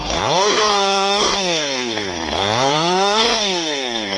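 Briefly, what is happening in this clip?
Husqvarna 55 XP two-stroke chainsaw revved up and down over and over while trimming brush and small branches.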